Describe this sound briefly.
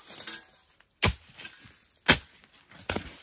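Metal blade of a long-handled digging spade chopping into soil and roots.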